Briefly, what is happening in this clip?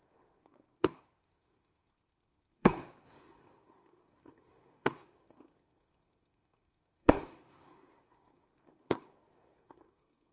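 Mammoth Brocade firework cake firing aerial shells.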